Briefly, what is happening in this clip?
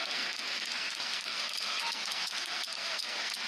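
Crowd noise in a packed football stadium with the match under way.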